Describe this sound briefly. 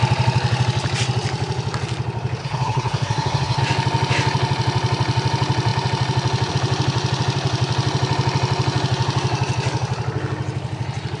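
Suzuki Shogun motorcycle's single-cylinder four-stroke engine idling steadily, with its loose centrifugal clutch shoes and wobbling clutch housing repaired, the fault that had made it knock.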